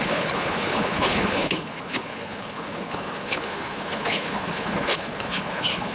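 A bread knife sawing through the crust of a large round loaf close to the microphone, giving scattered crunching clicks over a steady hiss.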